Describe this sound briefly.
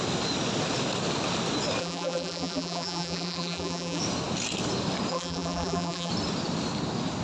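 Night-time outdoor ambience.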